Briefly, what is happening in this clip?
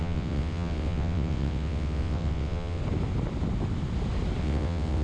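Steady wind buffeting the microphone, a constant low rumble with hiss above it.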